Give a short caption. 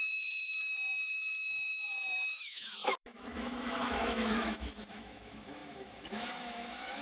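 Angle grinder with a cut-off disc cutting a threaded steel rod clamped in a vise.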